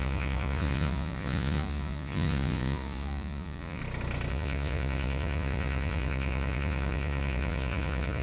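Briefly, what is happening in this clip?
A tractor engine running, its pitch stepping up and down several times as if revved and eased off.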